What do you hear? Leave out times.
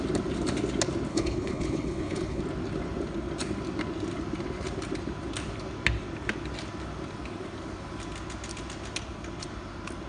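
A plastic spatula stirring and folding a thick, creamy fruit salad in a stainless steel bowl, with scattered sharp taps of the spatula against the bowl.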